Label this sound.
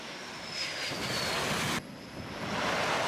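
jet engine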